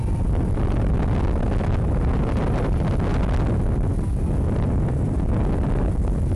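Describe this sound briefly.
Motorboat running at towing speed, heard under heavy wind buffeting the microphone. The noise is steady and very loud throughout.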